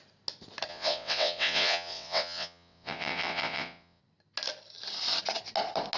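A utensil scraping and knocking against a plastic container as freshly minced garlic is scooped out: quick runs of sharp clicks and scrapes in several bursts, with short pauses between.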